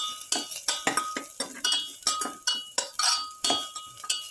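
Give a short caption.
Metal utensil stirring garlic and onion pieces in a stainless-steel pan.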